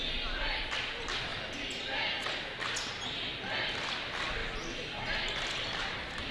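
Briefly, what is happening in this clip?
Basketball dribbled repeatedly on a hardwood court, the bounces echoing in a large gym over a steady murmur of crowd and player voices, with a few short high squeaks of sneakers on the floor.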